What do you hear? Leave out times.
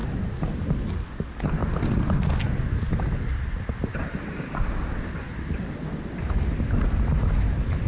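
Footsteps of someone walking across grass with the camera in hand, with handling bumps and a low rumble on the microphone.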